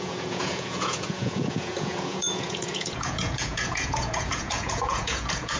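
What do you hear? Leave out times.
Metal spoon tapping and scraping against a ceramic bowl and a glass mixing bowl, in several runs of quick clinks.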